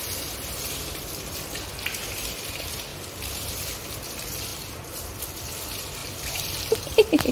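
Water from a garden hose gushing and splashing steadily over a dog's wet coat and onto a concrete floor, rinsing soap lather off its legs.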